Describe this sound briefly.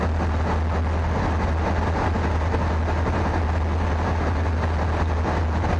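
Single-engine light aircraft's piston engine and propeller running steadily in flight, heard from inside the cockpit as a loud, even low drone.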